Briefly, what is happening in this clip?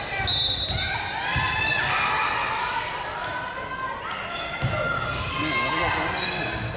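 Gymnasium sounds of a high-school volleyball rally on a hardwood court.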